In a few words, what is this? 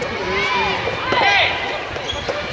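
players' shouts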